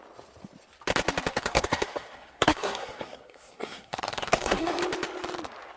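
Simulated machine-gun fire in three bursts of rapid, evenly spaced shots, the first starting about a second in.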